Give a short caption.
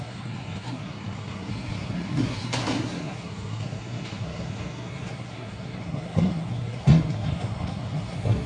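Refuse truck's diesel engine running steadily, with several sharp thumps and clanks.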